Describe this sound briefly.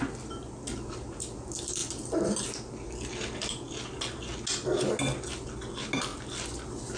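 Metal fork clinking and scraping against a glass baking dish as spaghetti is twirled: a few sharp clinks spread out over quiet stretches.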